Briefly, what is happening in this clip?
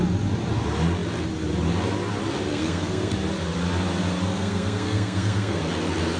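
Four speedway bikes' 500 cc single-cylinder methanol engines revving together at the starting gate.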